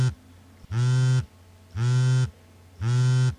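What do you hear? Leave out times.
iPhone vibrating against a wooden tabletop for an incoming call.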